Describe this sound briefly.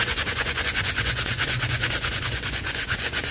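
A cloth rubbing quickly back and forth over the Cellidor plastic scales of a Swiss Army knife, buffing off polishing compound.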